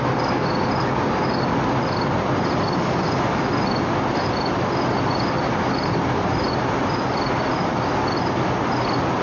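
Outdoor background: a steady low rumble of noise under a faint, high insect chirp that repeats evenly about three times a second.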